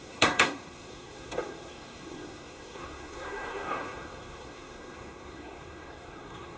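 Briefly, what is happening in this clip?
Mutton curry sizzling steadily in a pan.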